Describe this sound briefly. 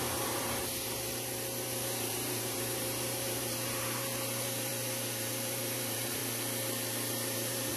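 Large industrial thermoforming (vacuum-forming) machine running: a constant motor hum with a steady hiss, unchanging in level.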